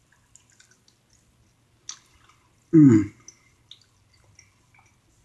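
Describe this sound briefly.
Close-up eating sounds while pulling meat off a chicken wing: a few wet mouth clicks and smacks.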